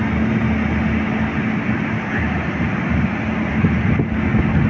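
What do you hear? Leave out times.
Steady loud rumble with a held low hum from a standing passenger train's locomotive running close by, with unsteady, buffeting noise over it.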